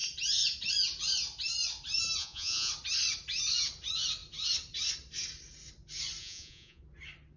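Live feeder rabbit screaming in distress while it is constricted in the coils of a platinum motley reticulated python. It gives a high-pitched cry about twice a second, and the cries weaken and stop near the end.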